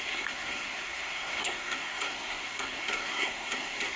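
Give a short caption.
Antique clockwork spit-roaster mechanism running.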